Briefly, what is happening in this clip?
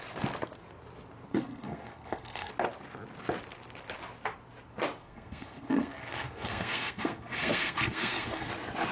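Cardboard shipping box being unpacked by hand: packing tape cut and pulled, cardboard flaps folded back, plastic wrap crinkling and a styrofoam packing block shifted against the cardboard. It comes as irregular rustles and scrapes with scattered sharp knocks.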